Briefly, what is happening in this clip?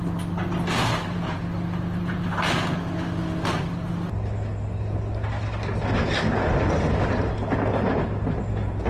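Excavator's diesel engine running steadily while its arm tears into a wood-framed building.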